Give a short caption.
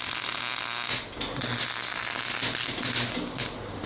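MIG welder arc crackling and spitting as a bolt is butt-welded onto a seized pipe plug in an engine block.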